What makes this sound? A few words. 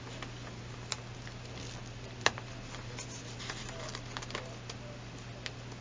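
scissors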